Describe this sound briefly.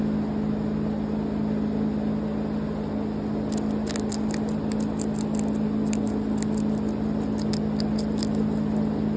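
Guinea pig chewing lettuce close to the microphone.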